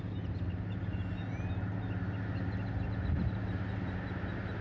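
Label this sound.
engine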